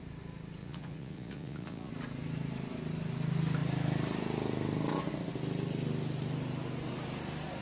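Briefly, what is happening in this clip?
Crickets trilling steadily.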